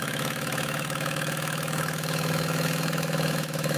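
Old farm tractor's engine idling steadily.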